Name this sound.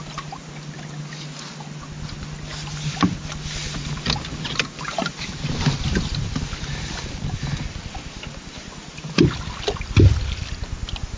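catfish clonk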